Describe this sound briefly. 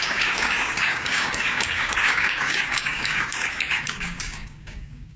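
Cinema audience applauding.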